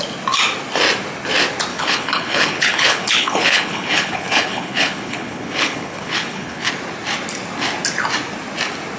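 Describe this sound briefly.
Crisp crunching as a bite of raw, unpeeled cucumber is chewed.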